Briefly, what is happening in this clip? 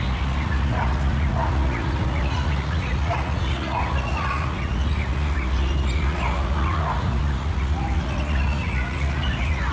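Wind buffeting the microphone in a low, uneven rumble. Birds call and chirp in short, scattered notes in the background.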